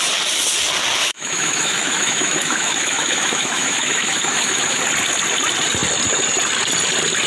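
Water running steadily out of a wooden trough and splashing onto wet ground, with a thin steady high tone over it. Before that, a loud hissing rush cuts off abruptly about a second in.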